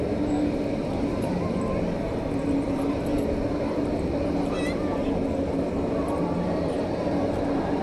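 Spinning tub ride running, its drive giving a steady mechanical hum with a low tone, under the chatter of riders and onlookers.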